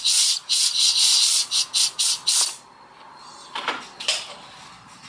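Compressed-air blow gun hissing in a run of short blasts into a brake caliper's fluid inlet, pushing the piston back out of its bore. The blasts stop about three seconds in, followed by two short clicks.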